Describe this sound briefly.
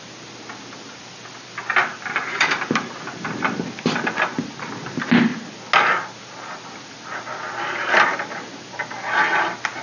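Small steel ball rolling and rattling through the plastic tracks of a Perplexus Epic maze ball as it is tilted, in stretches of rolling broken by a few sharp clicks.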